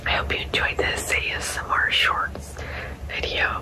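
A woman whispering faintly, in short breathy phrases.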